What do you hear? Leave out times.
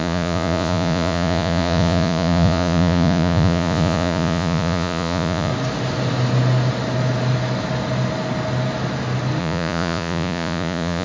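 Street-watering truck at work: its engine and pump run steadily under the hiss of the water jet, with a steady high hum held throughout.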